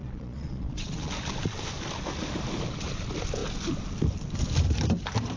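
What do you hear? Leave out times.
A hooked bluefish thrashing and splashing hard at the water's surface right beside a small boat.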